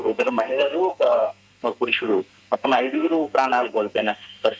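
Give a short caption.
A reporter speaking over a telephone line, the voice thin and narrow like a phone call, with a steady low hum underneath.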